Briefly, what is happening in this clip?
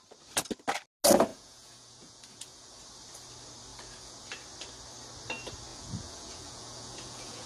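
Small metal clicks and clinks of hand tools and engine parts as the exhaust muffler is taken off a Shindaiwa EB803 engine blower to inspect the piston and cylinder.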